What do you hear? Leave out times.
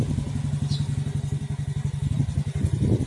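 Vega Force i motorcycle's single-cylinder engine running through an aftermarket Exos exhaust pipe.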